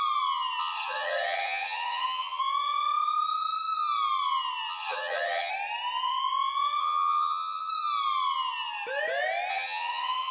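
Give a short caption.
Siren wailing steadily.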